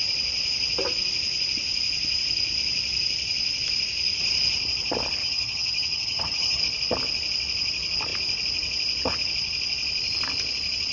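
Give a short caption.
Crickets and other night insects chirring steadily in high, unbroken bands, with scattered clinks and taps of cans and glass against ice.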